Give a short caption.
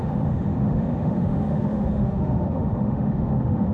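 Audi Q3 SUV driving along a road.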